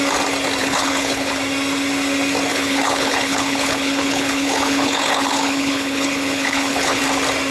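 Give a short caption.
Electric hand mixer running steadily, whisking a sugary drink-powder mixture into foam.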